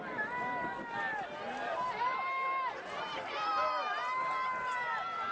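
Crowd of football spectators shouting and cheering: many voices overlap in long, high yells throughout.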